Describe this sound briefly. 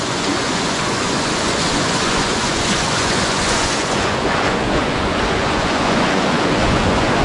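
Whitewater rapids rushing loudly and steadily.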